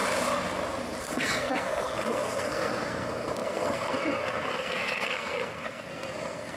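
Skateboard wheels rolling on pavement, a steady rumble that slowly fades, with a few short knocks in the first half. The sound cuts off abruptly just before the end.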